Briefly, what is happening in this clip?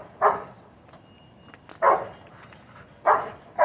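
A search-and-rescue dog barking repeatedly, about two dozen sharp barks singly and in quick pairs with short pauses between. The dog holds its place at a gap in a concrete rubble pile while barking, typical of a trained bark alert on a person hidden in the rubble.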